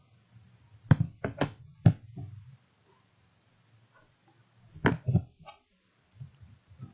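Computer keyboard keys clicking as text is typed into a script, in short irregular runs of keystrokes, the loudest about half a second in and again about four and a half seconds in.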